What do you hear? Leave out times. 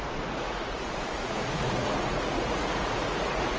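Sea waves washing on a shore: a steady rushing wash that swells and eases gently.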